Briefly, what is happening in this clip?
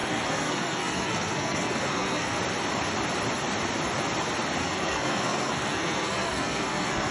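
River water rushing over a small rapid, a steady, even rush of white water.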